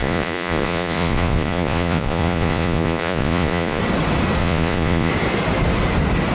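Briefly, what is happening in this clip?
Boeing 737-800 airliner on final approach, its CFM56-7B turbofan engines making a steady jet noise with a thin high whine.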